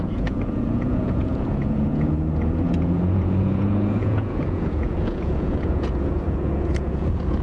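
Car engine and road noise heard from inside the cabin while driving. The engine note climbs for about four and a half seconds, dips briefly, then runs steady, with scattered light clicks.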